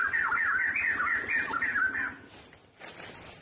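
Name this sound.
animal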